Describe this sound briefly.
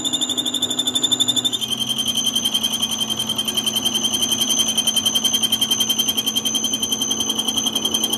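Metal lathe facing a spinning metal gear blank, the cutting tool chattering with a high-pitched, rapidly pulsing squeal over the machine's steady hum.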